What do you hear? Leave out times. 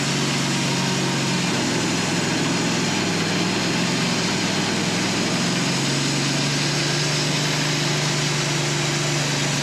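Wood-Mizer LT15 bandsaw sawmill running steadily, its band blade sawing through a hard maple log.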